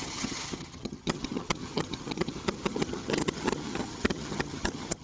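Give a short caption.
Fireworks display: aerial shells launching and bursting with repeated deep booms, over dense crackling and popping that runs on throughout.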